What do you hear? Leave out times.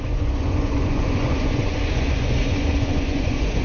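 Wind buffeting the microphone of a handlebar camera, with tyre noise, on a mountain bike ridden fast on a dirt road.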